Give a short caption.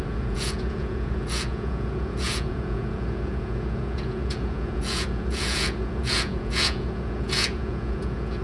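Skid steer engine idling steadily.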